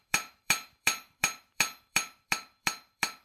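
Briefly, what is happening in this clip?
Blacksmith's hand hammer striking a red-hot iron nail blank on a steel anvil.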